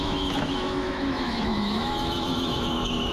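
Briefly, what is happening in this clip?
Electric go-kart motor whining, its pitch rising and falling with speed through the corners, with tyres squealing in several of the turns.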